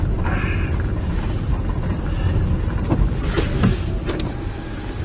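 Steady low rumble of a vehicle driving slowly on a snow-covered road, with a few faint clicks and knocks about halfway through.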